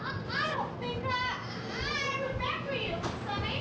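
A high, squeaky voice making wordless squeals that glide up and down in pitch.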